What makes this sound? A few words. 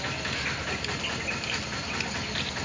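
background noise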